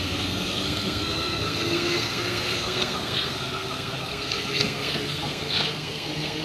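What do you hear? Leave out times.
A Class 450 Desiro electric multiple unit runs along the platform, with a steady whine and a rumble of wheels on the rails.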